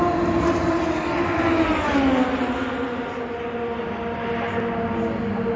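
Super Formula single-seater's turbocharged 2.0-litre four-cylinder engine at speed passing down the straight, a loud high-pitched drone. Its pitch falls about one and a half seconds in, then holds steady, and drops again near the end.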